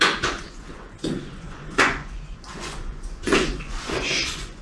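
A series of loud knocks and crunching scrapes, about one every second or so, with a longer scrape about three and a half seconds in.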